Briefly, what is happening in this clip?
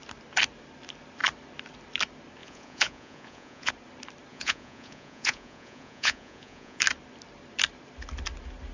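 Homemade borax slime being squeezed in the hands and pressed onto a glass tabletop, close to the microphone. Soft sticky squelches come first.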